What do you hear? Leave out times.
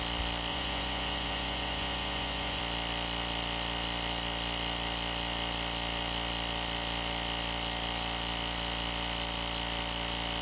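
Tyre inflator's air compressor running steadily while pumping up a tyre, the pressure climbing from 36 to 39 psi.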